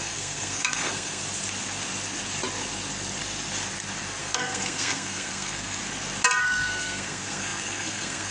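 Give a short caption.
Fish and vegetable stew sizzling steadily in a large nonstick pan, with a spatula stirring through it and scraping or tapping against the pan a few times.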